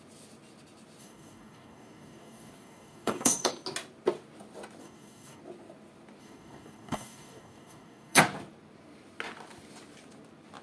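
Handling noise from cardboard packaging and a small plastic air pump on a desk. After a few seconds of quiet room tone, a cluster of knocks and rustles comes about three seconds in, then a single sharper knock about eight seconds in.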